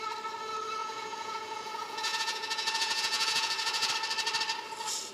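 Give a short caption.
1940 DoAll V-26 vertical band saw running with a steady whine, its blade cutting through a strip of wood.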